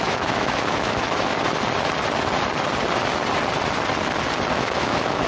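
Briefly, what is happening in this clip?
Steady, dense rain falling on a thatched roof of lontar (palmyra palm) leaves, an even patter of countless drops with no lulls.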